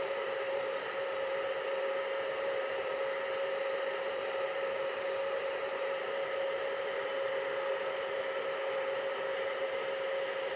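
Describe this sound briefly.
UNIKARA ionic hair dryer with a diffuser attachment fitted, running steadily: an even rush of blown air over a constant mid-pitched motor whine.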